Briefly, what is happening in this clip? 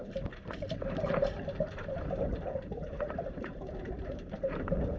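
Muffled underwater rushing and rumbling of water around a submerged camera, with many small clicks and knocks.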